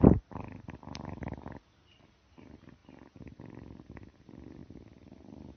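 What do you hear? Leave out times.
Kitten purring close to the microphone, in a steady run of purrs rising and falling with its breaths.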